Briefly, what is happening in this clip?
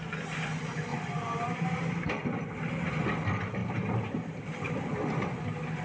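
Heavy diesel engine running steadily, with many short knocks and clatters over it.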